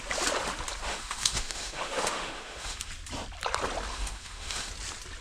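A bear sloshing about in a shallow, muddy stream: irregular water splashes and swirls, with a few short sharp crackles.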